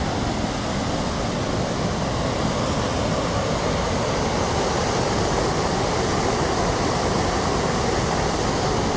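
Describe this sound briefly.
Excess flood water being released over a dam's weir and churning in the river below: a loud, steady rush of water.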